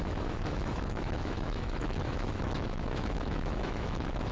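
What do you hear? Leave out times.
Loud, steady wind buffeting on the microphone of a moving motorcycle.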